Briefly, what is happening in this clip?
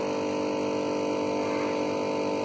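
Aquarium air pump humming steadily, a drone of several steady tones that drives the bubble curtain in the tank.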